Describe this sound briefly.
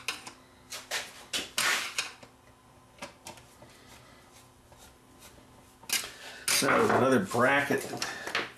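Screwdriver and small screws clicking and clinking against a tuner's sheet-metal chassis as its grounding screws are driven back in: scattered, irregular light metallic taps and clicks.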